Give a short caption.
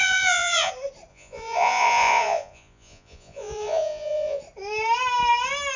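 A toddler crying in long, high-pitched wails, about five of them with short catches of breath between, the pitch rising and falling within each cry.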